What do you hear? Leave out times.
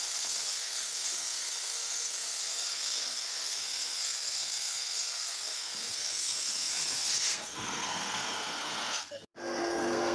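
Oxy-fuel cutting torch hissing steadily as its jet burns a circular hole through thick steel plate, blowing out molten metal as sparks.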